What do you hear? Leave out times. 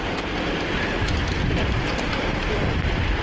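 A pack of road-racing bicycles rushing past, tyres hissing on tarmac, mixed with steady wind buffeting the microphone.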